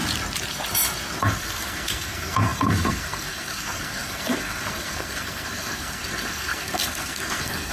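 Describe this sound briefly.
Cooking utensil knocking and scraping against a dish while stirring.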